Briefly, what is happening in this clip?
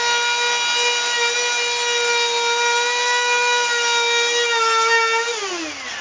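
Handheld electric router running at a steady high-pitched whine as its bearing-guided bit cuts the edge profile along a wooden table leg.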